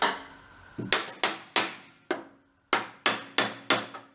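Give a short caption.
Hand tools knocking, tapping and scraping against metal parts: many irregular sharp clanks with short pauses between clusters.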